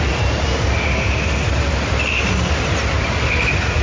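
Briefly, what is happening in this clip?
Radio-controlled electric touring cars racing on an indoor carpet track: the faint high whine of their motors comes and goes as they pass, over the steady rumble of a large hall.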